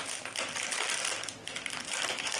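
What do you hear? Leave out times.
Plastic packaging being torn open and unwrapped by hand.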